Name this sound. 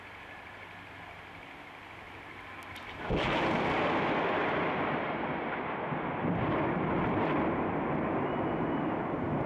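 thunder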